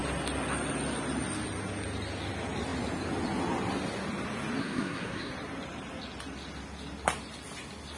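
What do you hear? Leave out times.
Talking voices over a steady background.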